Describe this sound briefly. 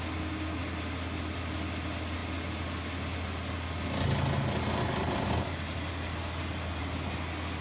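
Steady low hum of a powered-up Mazak Integrex 200-II SY CNC lathe.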